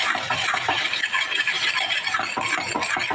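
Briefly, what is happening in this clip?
A spoon stirring and scraping thick tomato masala paste with spice powders in a stainless steel pan on the stove.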